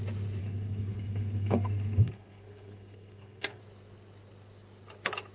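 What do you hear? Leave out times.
Record changer on a 1963 Kriesler stereogram after the record has ended.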